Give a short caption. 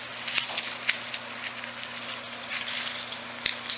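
Wood-pellet bedding rustling and crackling as puppies scramble over it, with scattered sharp clicks and scratches. A steady low hum lies under it.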